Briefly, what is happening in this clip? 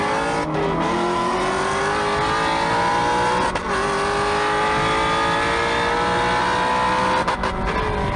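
Shelby GT500's supercharged V8 under hard acceleration.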